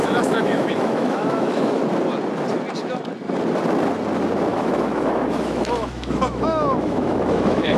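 Strong wind blowing across the camera microphone: a loud, steady rushing noise.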